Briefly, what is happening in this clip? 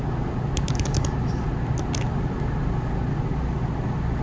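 Calculator keys being tapped: a quick run of about half a dozen clicks.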